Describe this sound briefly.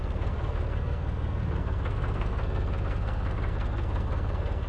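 Massey Ferguson 135 tractor engine running steadily as the tractor is driven.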